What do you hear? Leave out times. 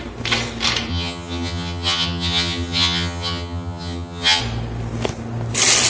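Brass plumbing fittings and hand tools for a wall mixer tap being handled: light metal clicks and clinks, over a low steady hum.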